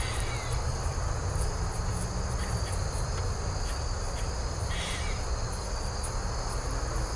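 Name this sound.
insects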